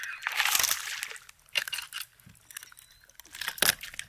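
A hooked bass splashing at the water's surface as it is reeled up to the kayak and lifted out, in noisy surges of sloshing water, with a few sharp knocks in between.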